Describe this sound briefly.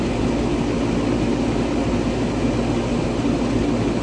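Steady low hum with an even hiss over it, unchanging throughout, with no splash or knock standing out.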